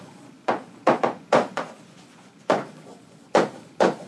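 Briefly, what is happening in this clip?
Chalk writing on a chalkboard.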